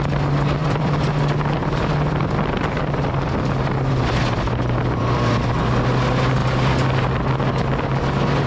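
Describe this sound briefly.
Ford Fiesta ST rally car's engine running hard at speed, heard inside the cabin, its pitch stepping up and down several times. Gravel and tyre noise hiss steadily underneath.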